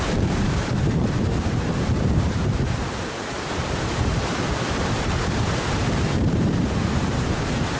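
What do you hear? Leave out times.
Gusty wind buffeting the microphone over the steady rushing noise of a Boeing 777-300 rolling down the runway after landing, with no clear engine whine standing out.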